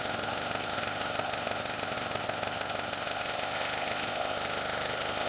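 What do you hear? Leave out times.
Wilesco D24 model steam engine running steadily and driving its dynamo, a continuous mechanical running sound.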